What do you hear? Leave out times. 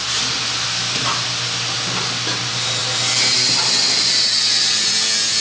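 Steel trowel scraping mortar onto the tiled wall niche: a run of short, separate scrapes and taps.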